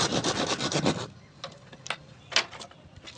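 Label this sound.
hand saw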